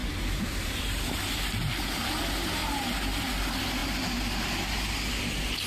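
Shallow water running down a concrete dam spillway and along its wet apron: a steady hiss, with a sharp click just after the start and another near the end.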